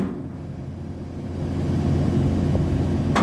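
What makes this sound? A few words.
pile driver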